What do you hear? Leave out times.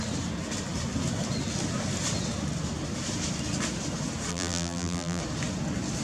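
A steady low rumble of outdoor background noise, with faint short crackles that fit dry leaves stirred underfoot.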